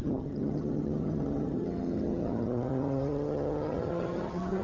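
Honda CBR600RR inline-four engine through a Yoshimura exhaust: a quick rev blip at the start, then a long, steady climb in engine pitch as the bike accelerates.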